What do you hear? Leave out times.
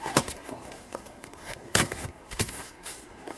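Plastic shrink wrap being cut with scissors and torn off a cardboard trading-card box, crinkling and crackling with irregular sharp snaps.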